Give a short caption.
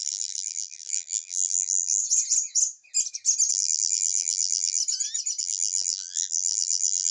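Bird-lure recording of sogok ontong sunbirds calling excitedly: dense, rapid, high-pitched twittering and trills with short rising chirps, broken by a few brief pauses. It is an agitated 'ribut' lure call, played to draw sunbirds in for trapping.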